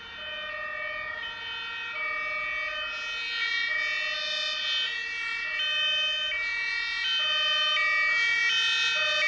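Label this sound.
siren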